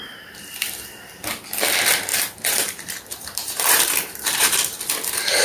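Small plastic zip-lock bags crinkling faintly as they are handled: a string of soft rustles and crackles starting about one and a half seconds in.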